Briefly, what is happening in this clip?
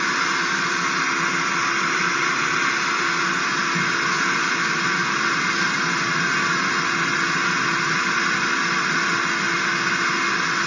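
Steady static-like hiss with a faint steady hum underneath.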